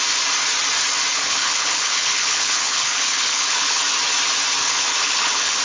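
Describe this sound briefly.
CNC machining center tapping an M12 thread into an aluminium part: a steady, even hiss over a faint steady hum.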